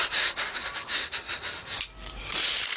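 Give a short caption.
A person breathing heavily in ragged, uneven gasps, several loud breaths coming in irregular bursts.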